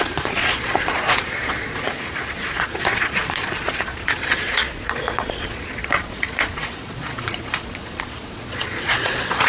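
Paper sticker sheets being handled and shuffled on a tabletop: soft rustling with scattered light clicks and taps, two sharper taps a little past the middle and a brief burst of rustling near the end.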